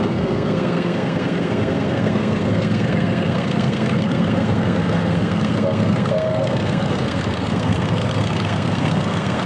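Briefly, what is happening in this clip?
Engines of vintage farm tractors running steadily at low speed as they roll past in a line.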